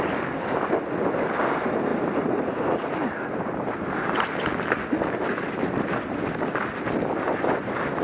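Steady rushing and scraping of a dog sled gliding fast over a snowy trail, with wind buffeting the microphone.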